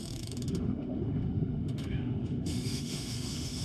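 Fishing reel drag ratcheting as a big white sturgeon pulls line off against the bent rod: a fast run of clicks that stops under a second in and starts again near the end. A steady low rumble runs underneath.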